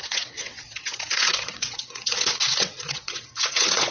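Foil wrapper of a 2020 Panini Rookies & Stars football card pack crinkling and tearing as it is opened by hand, in irregular crackly bursts, loudest about one and a half seconds in and again near the end.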